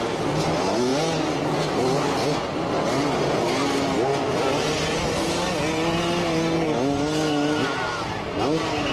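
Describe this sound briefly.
Several motoball motorcycles' engines idling and blipping, with many pitches overlapping and rising and falling as riders rev and ease off.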